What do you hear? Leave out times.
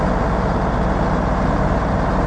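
Mack six-cylinder turbo diesel engine of a 1986 Mack RD688S dump truck running steadily at idle.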